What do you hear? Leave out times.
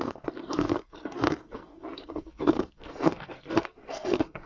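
Close-miked biting and crunching of a translucent candy disc, with rapid repeated crunches and chewing throughout.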